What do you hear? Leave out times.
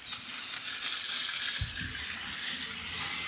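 Food sizzling on a barrel grill as a steady high hiss, with a few knocks from handling.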